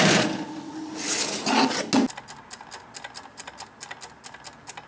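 A metal baking sheet clattering onto a wire oven rack, ending in a knock about one and a half seconds in. Then a wind-up kitchen timer ticks steadily, several ticks a second, as it counts down.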